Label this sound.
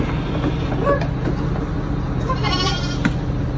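lamb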